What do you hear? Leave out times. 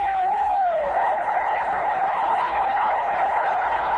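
Old 1951 radio broadcast of a baseball play-by-play: the announcer shouting excitedly and without pause over crowd noise. The recording is thin and tinny.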